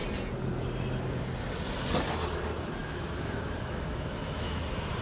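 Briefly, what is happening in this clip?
Light road traffic passing.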